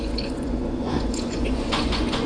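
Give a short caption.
Close-up eating: chopsticks clicking against a bowl and wet mouth sounds of chewing hot noodles, over a steady low hum.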